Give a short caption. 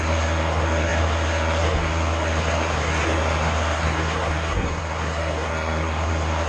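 Schwing BPA750 trailer concrete pump running with its hydraulics put under pressure.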